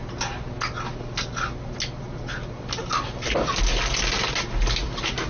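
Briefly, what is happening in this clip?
A plastic snack wrapper being handled.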